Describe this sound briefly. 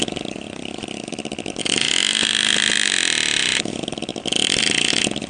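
Pneumatic engraving handpiece buzzing as a graver cuts scrollwork into a sterling silver ring.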